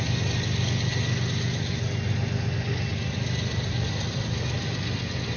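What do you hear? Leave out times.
Freight cars of a long mixed freight train rolling past: a steady rumble of steel wheels on the rails that eases slowly in loudness.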